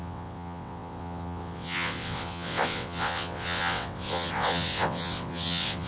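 Repeated short rubbing and rustling close to the microphone, two or three scrapes a second, starting about two seconds in, with a couple of sharp clicks among them.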